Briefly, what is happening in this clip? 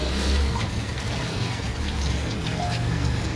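Breaded chicken drumsticks deep-frying in hot oil in a steel kadai: a steady sizzle with scattered crackles, over a low steady hum.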